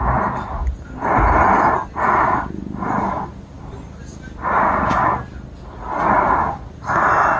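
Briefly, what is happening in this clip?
A person snoring in sleep.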